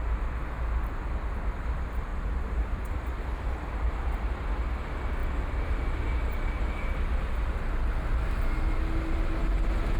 Bells, In the corner, Traffic Sound, Binaural recording, Zoom H6+ Soundman OKM II
25 November 2013, 15:30